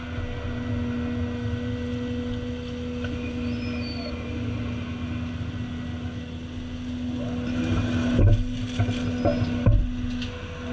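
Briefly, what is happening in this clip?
Watermaster amphibious dredge running steadily while working.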